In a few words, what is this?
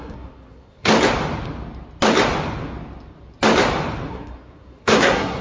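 pistol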